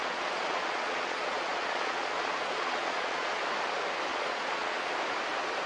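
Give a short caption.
Harajiri Falls, a wide curtain waterfall, pouring steadily: an even, unbroken rush of water, with little deep rumble.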